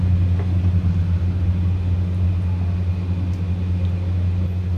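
Wooden spatula stirring a thin curry gravy in a kadai, heard faintly over a steady low hum.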